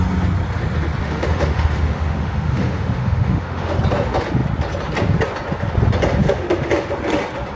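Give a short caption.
Truck-mounted crane's engine running steadily as it works the boom.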